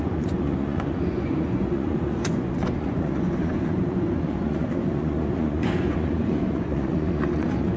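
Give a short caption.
Cardboard panels being handled and folded, giving a few scattered soft taps and crinkles over a steady low hum of room noise.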